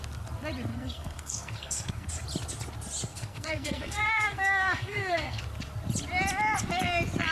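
Hooves of heavy draft horses thudding on soft dirt as they trot and canter loose around a paddock. A horse whinnies about halfway through, with a shrill, quavering call, and again near the end.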